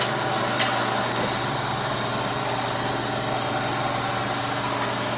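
Steady mechanical hum and fan-like whir of a running machine, with a couple of faint clicks in the first second.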